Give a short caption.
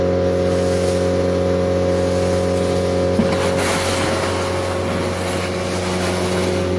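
Multi-Vac portable vacuum loader running steadily, its blower humming while air rushes through the suction wand as it pulls in loose, moist hay feed off a concrete floor.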